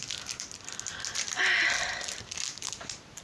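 Clear plastic wrapper around a chocolate truffle crinkling and crackling as it is pulled open by hand, with a louder burst of crinkling a little before halfway through.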